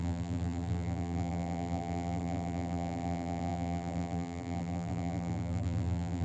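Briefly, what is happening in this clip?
2002 Arctic Cat ZR 800's freshly rebuilt two-stroke twin idling on a stand during an on-stand break-in heat cycle.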